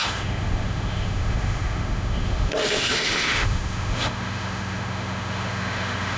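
A spoon stirring berry sauce in a steel saucepan on a portable gas stove stops. About three seconds in, the metal pan clanks sharply and scrapes for about a second as it is handled, followed by a faint click, over a steady low hum.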